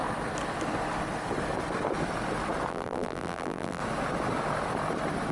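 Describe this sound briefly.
Light aircraft's reduction-geared piston engine running steadily at low power, turning the propeller, heard from inside the cockpit.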